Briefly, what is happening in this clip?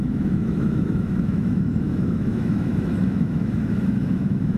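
Motor scooter engines idling in stopped traffic: a steady low hum.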